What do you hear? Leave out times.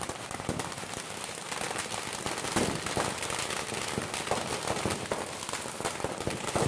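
Firecrackers packed inside a burning effigy going off in a rapid, continuous crackle, with louder bangs scattered through it.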